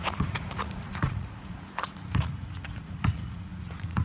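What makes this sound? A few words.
footsteps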